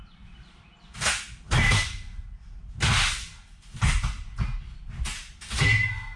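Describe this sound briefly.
Metal school-bus seat frames banging and clanking as they are wrenched loose from the floor.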